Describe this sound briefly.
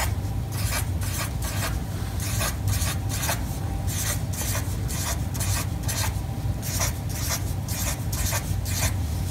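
Sharpie marker tip rubbing on paper as small loops are drawn.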